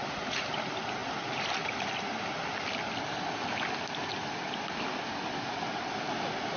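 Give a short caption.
Shallow rocky stream rushing steadily over riffles, with a few short splashes and knocks as someone wades through the current.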